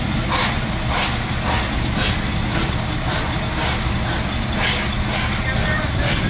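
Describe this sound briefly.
Heritage train coaches rolling slowly past with a steady low rumble and scattered clicks and knocks from the wheels and running gear.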